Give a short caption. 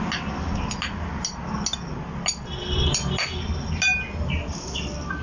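Metal spoons clinking against a glass bowl and a steel pot while boiled cassava is scooped out, about a dozen sharp, irregular clinks.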